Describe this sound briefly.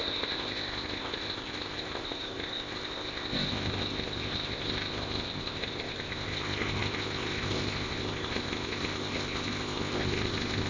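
Vehicle engine running.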